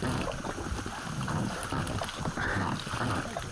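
Inflatable rubber boats being hauled by hand through a boggy channel thick with water plants: a string of short sloshing, rustling rushes, roughly two a second, as the hulls are pulled through the vegetation and water.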